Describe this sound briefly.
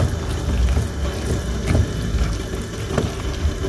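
A spoon stirring thick, creamy risotto in a pot, with scattered light clicks of the spoon against the pot. This is the final creaming stage (mantecatura), working in melted gorgonzola and grated parmesan.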